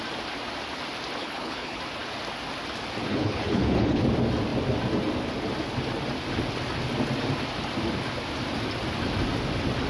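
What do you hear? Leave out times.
Steady heavy rain.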